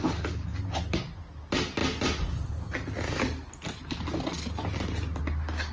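Hands unpacking a toy box: packaging rustling and scraping, with a quick run of three sharp clicks about two seconds in.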